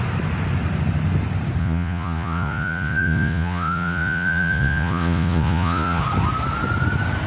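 A vehicle siren giving a string of about six rising whoops, starting about two seconds in and stopping near the end, over the steady rumble of toll-road traffic.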